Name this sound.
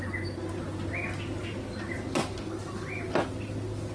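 clicks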